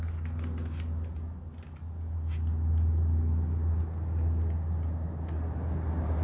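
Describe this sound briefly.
An engine idling steadily, a deep even hum, with scattered light clicks and rustles over it.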